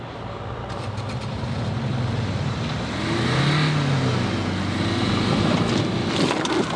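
Maruti Suzuki Ertiga's engine revving hard as the car struggles for grip on loose stones; the revs rise and fall about halfway through, then hold high, with gravel crackling under the wheels near the end.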